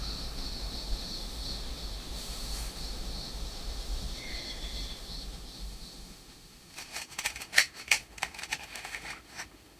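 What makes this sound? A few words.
kerosene stove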